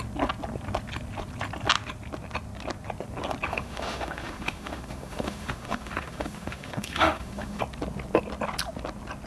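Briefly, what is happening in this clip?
Close-miked chewing of a whole octopus tentacle.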